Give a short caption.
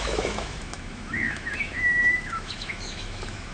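Small birds chirping: a few short, quick calls.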